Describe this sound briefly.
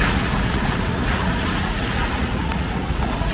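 Street ambience on a rain-wet road.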